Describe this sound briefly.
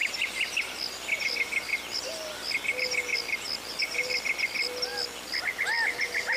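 Birds chirping.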